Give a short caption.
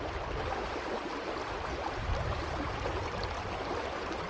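Shallow river running over gravel and stones, a steady rushing ripple.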